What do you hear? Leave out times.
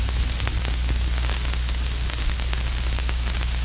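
Steady hiss with a low electrical hum beneath it and faint, scattered crackles.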